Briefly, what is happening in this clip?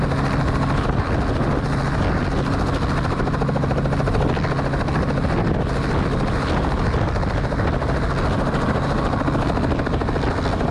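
Robinson helicopter's rotor and engine running steadily as it sits on the ground, lifts into a hover and flies off, the pitch of the rotor sound shifting as it moves away.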